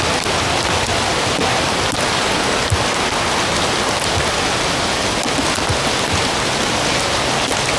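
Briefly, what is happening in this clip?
Steady hiss of a wet snowstorm, with sharp drips and ticks landing at irregular moments from snow-laden trees.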